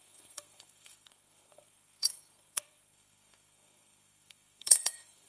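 Small stainless steel screws and the metal bogie wheel hub clinking as they are handled and fitted: a clink about two seconds in, a light tick just after, and a louder double clink with a short ring about five seconds in.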